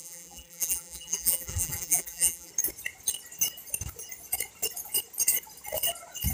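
Scattered light clinks and a few soft knocks of a utensil against a metal karahi as the simmering curry is stirred.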